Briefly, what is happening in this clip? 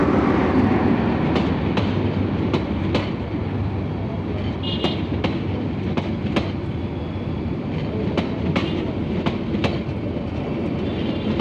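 Bangladesh Railway intercity passenger coaches of the Subarna Express rolling past close by: a steady rumble with the wheels clacking over the rail joints in a regular clickety-clack.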